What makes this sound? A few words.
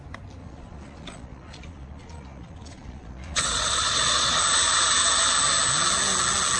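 cordless drill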